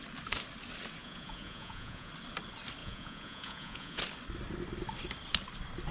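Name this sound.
insects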